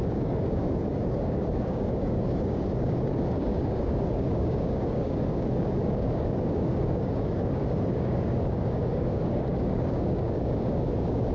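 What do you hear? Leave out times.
Motorcycle cruising at a steady highway speed: a constant heavy rush of wind over the microphone, with the engine running steadily underneath.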